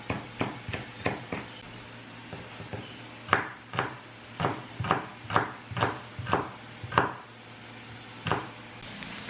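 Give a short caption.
A chef's knife chopping garlic on a wooden cutting board.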